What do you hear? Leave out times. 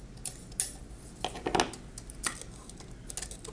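Small metal parts clicking and clinking as keyboard bars are worked into a Monroe mechanical calculator's metal keyboard frame with needle-nose pliers.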